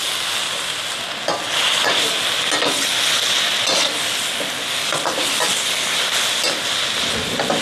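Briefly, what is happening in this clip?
Food stir-frying in a wok over a propane burner: a steady sizzle, with a metal spatula scraping and tapping against the wok again and again.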